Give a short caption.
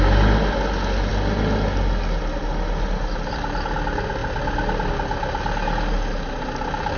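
Light cargo truck's engine running at low speed as the truck crawls through deep mud.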